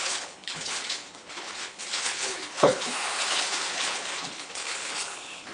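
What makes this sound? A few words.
whipped cream can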